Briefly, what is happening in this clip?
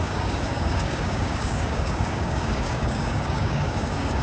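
Fountain jet splashing steadily into its pool, a continuous even rush of falling water over a steady low rumble.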